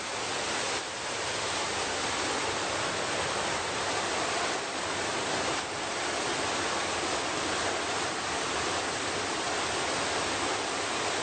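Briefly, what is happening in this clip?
Small stream tumbling over rocks: a steady rush of water.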